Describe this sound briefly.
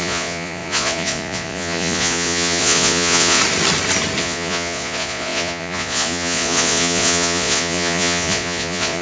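Shark cordless stick vacuum running over carpet, its motor whine steady while small hard debris rattles and clatters up through the floor head and tube.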